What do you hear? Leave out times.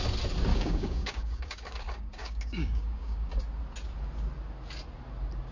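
Toyota 14B four-cylinder diesel running with a loud knock, which the mechanic hears loudest at the intake manifold and air cleaner.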